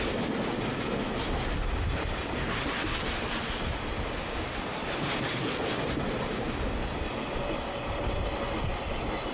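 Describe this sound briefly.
JR Freight EH200 electric locomotive going by with a freight train of container flatcars and tank wagons, the wagon wheels clacking over the rail joints.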